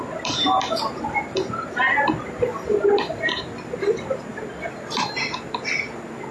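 Scattered small clicks and ticks, the sharpest about half a second in and a little after five seconds, over a faint murmur of people waiting in a queue.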